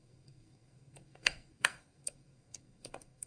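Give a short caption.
Small plastic clicks and ticks from a precision screwdriver turning tiny screws into JEKCA plastic blocks and the blocks being handled: about a dozen sharp, irregular clicks.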